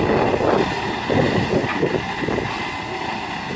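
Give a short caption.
Kobelco SK210LC-10 long-reach excavator running: its diesel engine and hydraulics work as the machine swings with its boom and arm raised. The noise rises and falls unevenly throughout.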